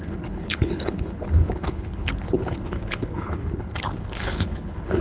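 Close-up eating sounds: chewing with wet mouth clicks, then a crunchy bite into a piece of crispy batter-fried tofu about four seconds in.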